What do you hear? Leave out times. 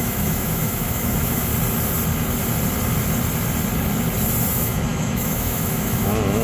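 Steady background machine noise: a continuous low hum with a hiss that swells and fades now and then in its highest register.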